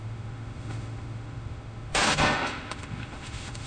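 A single shotgun shot at a pigeon, very loud, a little over two seconds in, its echo fading over about half a second.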